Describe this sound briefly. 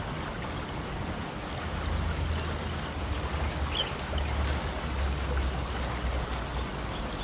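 Riverside ambience: a steady hiss with a low rumble that comes and goes, and scattered short bird chirps.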